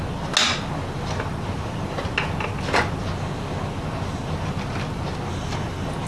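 Clicks and knocks from small metal saw parts being handled around plastic tubes and a tray. One sharp click comes about half a second in and two fainter knocks come near the middle, over a steady low hum.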